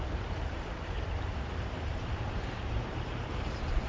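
Steady outdoor background noise: a low rumble under an even hiss, with a brief louder low bump near the end.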